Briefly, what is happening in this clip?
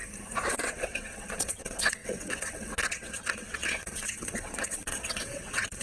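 Close-miked sounds of rice and curry being mixed by hand on a plate: wet squishing with many small clicks and crackles throughout.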